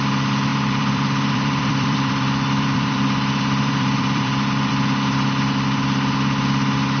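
A sailboat's auxiliary engine running steadily at constant speed, a loud, even drone.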